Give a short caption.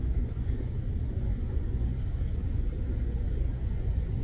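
Strong wind buffeting the microphone: a loud, steady low rumble with a rushing hiss over it.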